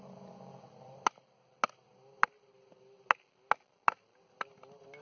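A wooden baton strikes the spine of a small hatchet multi-tool seven times, driving its blade into a knotty piece of firewood to split kindling. The sharp knocks start about one and a half seconds in and come at uneven intervals over a faint wavering drone.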